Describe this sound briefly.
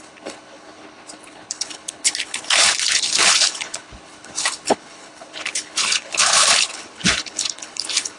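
Hands handling a football jersey and sports-card packages on a tabletop: irregular rustling with a few sharp knocks.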